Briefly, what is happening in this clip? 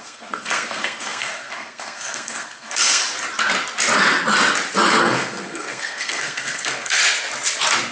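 Young puppies vocalizing as they play, tugging at a plastic hoop.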